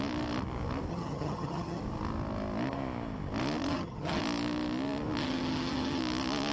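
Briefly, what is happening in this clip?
Motocross bike engine revving up and down as it is ridden around a dirt track, its pitch rising and falling with the throttle.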